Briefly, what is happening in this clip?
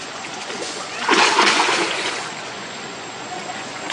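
Water splashing and sloshing as a macaque swims through a shallow pool.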